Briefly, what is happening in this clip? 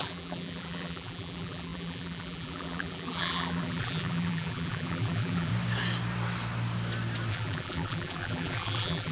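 Insects trilling steadily in a high pitch.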